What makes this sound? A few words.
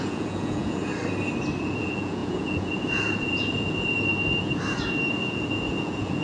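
ambient noise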